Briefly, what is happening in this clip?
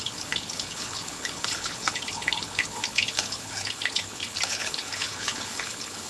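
Battered shrimp deep-frying in a wok of hot oil.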